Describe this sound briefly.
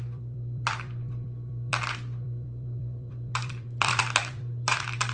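Small dried seeds clicking against a bowl as they are picked out by hand.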